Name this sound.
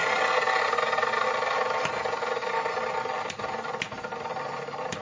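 tractor engine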